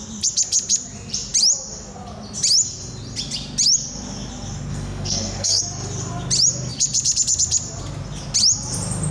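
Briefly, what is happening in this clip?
Male purple sunbird calling.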